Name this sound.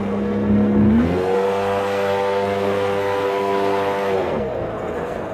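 boat engine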